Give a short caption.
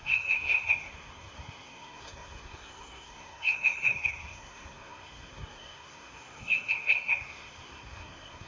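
Banded bay cuckoo (Cacomantis sonneratii) singing.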